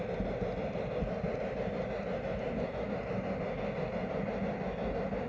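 Garden-scale logging train, a two-truck Shay locomotive pulling log cars, running along its track: a steady rolling rumble of wheels on rail, heard from on board a log car.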